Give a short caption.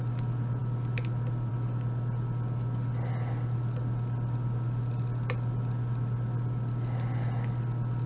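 A steady low hum, with faint scattered clicks of a lock pick working the pin stack of a Vachette 5-pin euro cylinder under tension.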